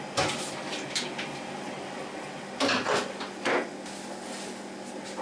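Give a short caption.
Kitchen handling sounds: a refrigerator door opening and shutting and things being set down on a counter and on top of a microwave, heard as a handful of separate knocks and clunks.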